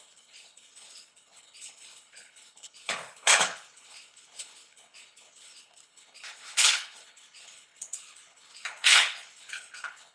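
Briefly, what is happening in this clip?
Brass parts of a Gustav Becker clock movement clinking and clicking as the movement is taken apart by hand: a dozen or so sharp metal clicks and knocks.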